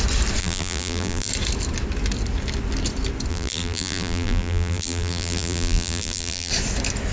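Metal tape measure being handled and extended for a measurement: scattered sharp clicks and light rattling of the blade, the loudest click a little under three and a half seconds in.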